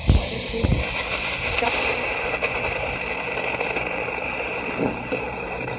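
Steady radio static hiss from an iPod speaker dock's built-in radio, tuned to no station because no antenna is attached. A couple of low knocks sound in the first second.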